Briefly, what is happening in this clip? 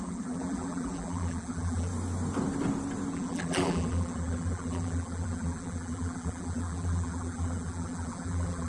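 Komatsu amphibious long-arm excavator's diesel engine running under working load.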